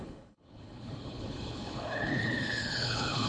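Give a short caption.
Beijing Subway BDK03 train's VVVF traction inverter (CRRC Times IGBT, TGN53D.JP1) whining over the rumble of the train.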